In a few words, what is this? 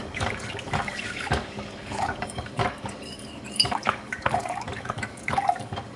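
water pouring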